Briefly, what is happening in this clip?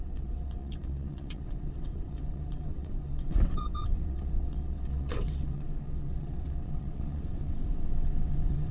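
Car engine and road rumble while driving in city traffic.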